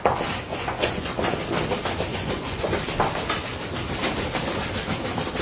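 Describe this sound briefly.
A large plastic-covered diamond painting canvas being rolled by hand the opposite way to its curl, so that the glue side is not stressed.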